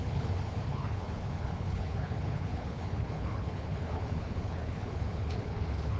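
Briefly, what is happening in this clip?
Cabin noise inside a Nova Bus LFS hybrid-electric city bus under way: a steady low rumble of drivetrain and road noise, with a faint wavering whine above it.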